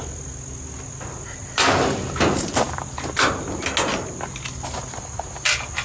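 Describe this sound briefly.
A series of irregular knocks and clunks, about seven.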